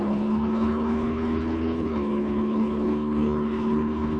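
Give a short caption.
Kawasaki Ninja 400 parallel-twin race engine heard onboard under hard acceleration, climbing in pitch and dropping sharply at each of several quick upshifts.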